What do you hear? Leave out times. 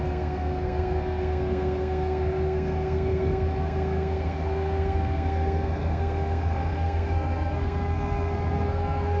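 A DAF DB250 double-decker bus heard from inside while running at speed. A steady low drivetrain drone sits under a loud, clear whine from the rear axle.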